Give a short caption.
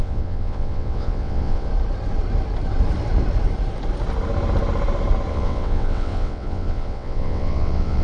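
Suzuki V-Strom motorcycle's V-twin engine running under way.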